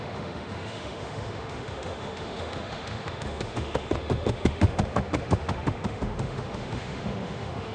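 Hoofbeats of a Colombian trocha mare gaiting across the wooden sounding board: a fast, even clatter of about seven strikes a second, loudest midway, from about three and a half to six and a half seconds in, over a crowd murmur.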